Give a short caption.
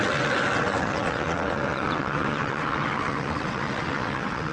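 A car driving past.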